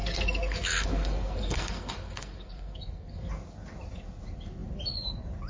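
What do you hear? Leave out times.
Cockatiels chirping a few times, with wings flapping and scattered knocks and rustles.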